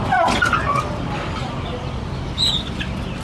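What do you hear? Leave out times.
Domestic turkey tom gobbling.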